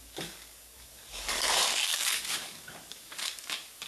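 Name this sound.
pack wrapper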